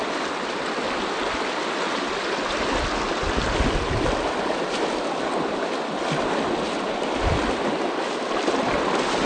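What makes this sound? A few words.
river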